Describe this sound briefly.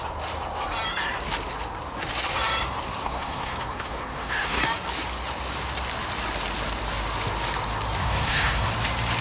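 Annual flower plants being pulled up by hand and gathered: rustling of stems and leaves in repeated bursts.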